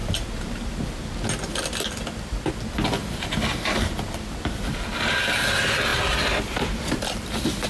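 Trimming denim quilt backing with a rotary cutter and clear acrylic quilting ruler on a cutting mat: light taps and clicks of the ruler being handled, then a scraping hiss lasting about a second and a half, a little under five and a half seconds in.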